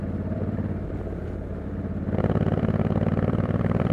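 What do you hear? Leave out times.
2021 Honda Africa Twin 1100 DCT's parallel-twin engine on its stock exhaust, running under way.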